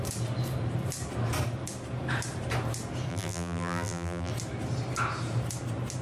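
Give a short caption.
Kitchen scissors snipping boiled chicken into shreds.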